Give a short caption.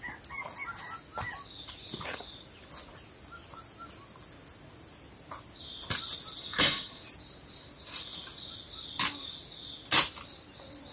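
A small bird sings short, high trilled phrases in four bouts.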